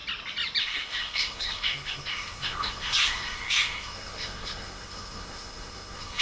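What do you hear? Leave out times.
Wild birds calling in rapid series of sharp chirps and squawks.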